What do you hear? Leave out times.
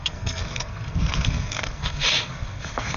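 Cloth rustling with scattered small clicks and knocks as items are pulled out of a motorcycle's storage space, over a low, steady rumble.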